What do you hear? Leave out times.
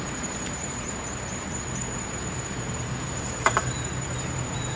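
Outdoor ambience: a steady high-pitched insect trill over a low rumble.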